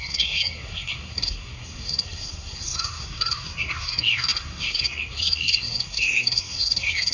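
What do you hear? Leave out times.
Small birds chirping in many short calls over a steady low rumble.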